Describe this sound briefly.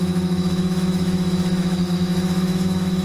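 Q450 quadcopter's motors and propellers whirring steadily at close range, heard through the action camera mounted on the drone.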